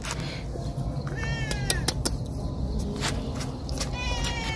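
Cat meowing twice, two thin, high meows that each fall in pitch, with a few faint clicks around them.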